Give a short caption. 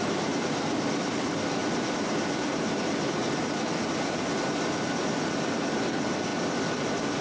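Strecker paper sheeter running: a steady, loud mechanical din from the machine's rollers and drives.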